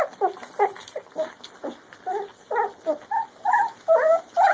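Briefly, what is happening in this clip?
Litter of two-and-a-half-week-old puppies crying.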